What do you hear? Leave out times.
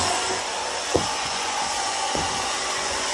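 Electric foam-cutting saw running steadily as its long reciprocating blade slices through motorcycle seat foam.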